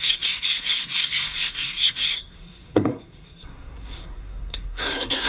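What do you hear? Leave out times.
A flat abrasive stone rubbed back and forth by hand on a steel bearing ring from a mill spindle, to take off high spots and a burr. Fast rubbing strokes.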